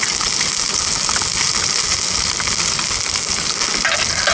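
Steady hiss of background noise, with a few light clicks of a fork on a stainless steel mess tray near the end, then a man's short hummed "mm-mm" while eating.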